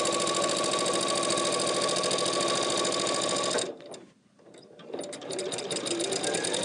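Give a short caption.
Electric sewing machine stitching binding onto a quilt.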